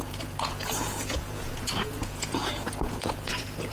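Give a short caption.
People chewing and biting into chocolate cake: soft mouth sounds with scattered small clicks and smacks, over a low steady hum.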